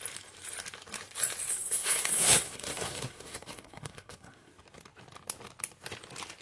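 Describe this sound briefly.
Bunches of resin charms on metal rings, with small bells attached, jangling and clinking as they are handled, on and off with a few sharp clacks, along with some rustling.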